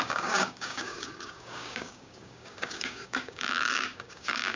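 A steel retaining spring being worked through a hole in a radiator deflector by hand: irregular scraping and rubbing with a few small clicks, the loudest a rasping scrape just under a second long about three and a half seconds in.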